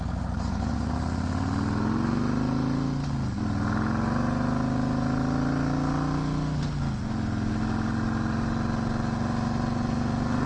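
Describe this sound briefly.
Harley-Davidson bagger's V-twin engine and exhaust, heard from the rider's seat.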